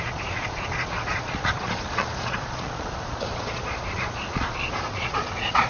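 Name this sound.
dog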